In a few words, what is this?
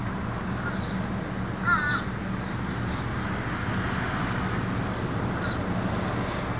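bird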